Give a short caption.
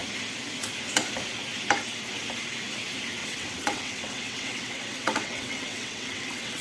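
Sweet pineapple sauce sizzling and bubbling in a frying pan around a whole braising chicken, with a metal spoon clinking against the pan several times as the sauce is ladled over the meat.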